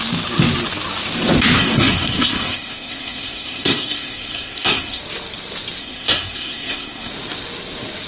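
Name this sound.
cooking fire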